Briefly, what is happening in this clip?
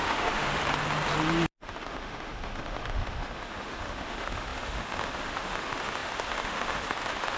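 Steady rain falling.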